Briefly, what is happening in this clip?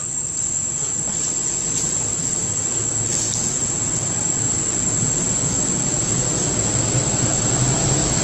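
Outdoor ambience.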